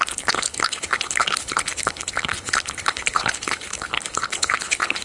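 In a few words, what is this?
cat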